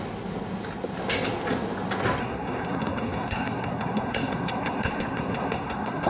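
A utensil clinking against a small glass bowl as a salad dressing is whisked by hand: a few faint taps at first, then a quick run of light clinks from about halfway through.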